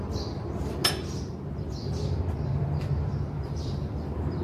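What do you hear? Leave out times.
Small birds chirping over and over.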